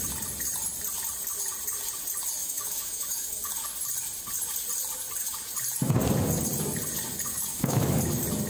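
Drum circle: many shakers and hands on the drumheads making a steady, rain-like hiss. About six seconds in, and again near the end, the hand drums swell into loud rolls.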